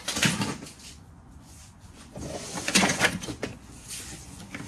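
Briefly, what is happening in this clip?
Knocks and rattles of vintage toy train cars being handled, picked up and set down while being sorted, in a few separate bursts.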